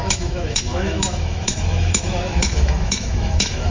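Hammer tapping a steel punch against the governor flyweight assembly on a diesel engine's camshaft gear, metal on metal, in an even rhythm of about two strikes a second. The taps stake the governor locks so they cannot work loose while the engine runs.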